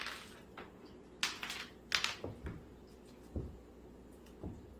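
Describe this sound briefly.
Kittens' paws thumping and scuffing on a hardwood floor as they pounce and leap: scattered soft thumps.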